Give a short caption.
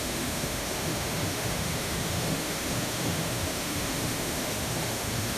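Steinsdalsfossen, a 50 m waterfall, heard from the path behind its falling curtain.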